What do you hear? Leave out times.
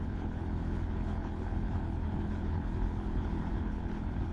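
Motorcycle engine running steadily at cruising speed, mixed with wind and road noise on the camera.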